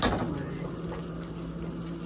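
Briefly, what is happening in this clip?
Melted butter sauce simmering quietly in a steel pot, under a steady low hum.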